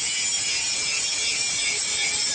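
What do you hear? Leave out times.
Electric angle grinder with an abrasive disc grinding a forged steel machete blade: a steady high whine and hiss of disc on steel.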